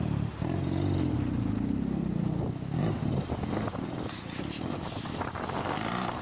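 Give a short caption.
An enduro motorcycle's engine revving up and down under load as the bike rides through a shallow river and up a gravel bank, its pitch rising and falling with several brief dips.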